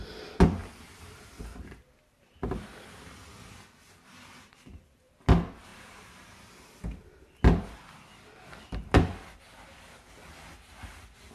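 Wooden kitchen cabinet doors knocking against their frames as they are wiped down with a cloth: about half a dozen sharp knocks a second or two apart, with faint rubbing of the cloth between them.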